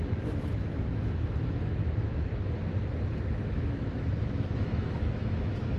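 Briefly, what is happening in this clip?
Steady low rumble with a faint constant hum, the drone of distant machinery, unchanging throughout.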